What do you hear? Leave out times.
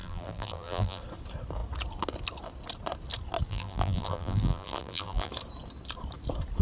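Close chewing and lip-smacking of a man eating with his fingers, picked up by a clip-on microphone on his shirt.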